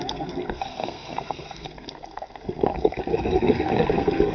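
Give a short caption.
Scuba diver breathing through a regulator underwater.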